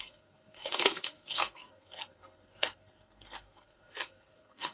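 Crunchy bite into a raw cucumber about a second in, followed by chewing with crisp crunches about every two-thirds of a second.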